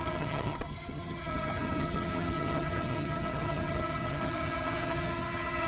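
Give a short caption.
Electric motor of an AquaCraft MiniMono RC speed boat at speed.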